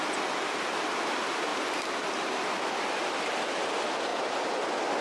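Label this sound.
stream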